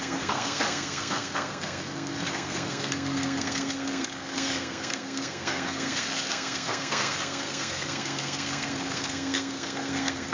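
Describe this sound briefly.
Excavator demolition grab tearing into a building: continuous crunching and clattering of breaking concrete, sheet metal and timber. Underneath runs the steady hum of the excavator's engine.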